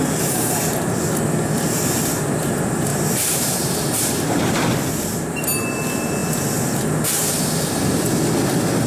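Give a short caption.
Kintetsu electric train standing at the platform, its onboard equipment running with a steady hum.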